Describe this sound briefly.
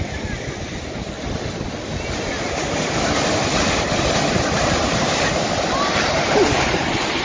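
Ocean surf: waves breaking and foaming in steadily, with wind noise on the microphone.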